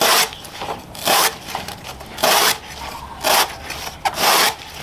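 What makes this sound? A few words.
cleaver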